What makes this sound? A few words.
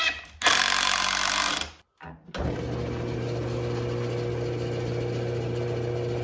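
bandsaw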